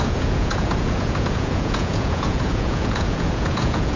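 Typing on a laptop keyboard: irregular key clicks, about three a second, over a low steady rumble.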